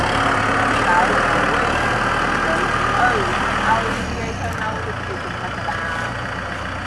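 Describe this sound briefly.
Kubota M6040 SU tractor's four-cylinder diesel engine running as its front blade pushes soil.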